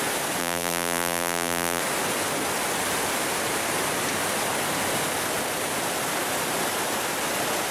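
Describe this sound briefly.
Fountain water cascading and splashing into a stone pool, a loud, steady rushing.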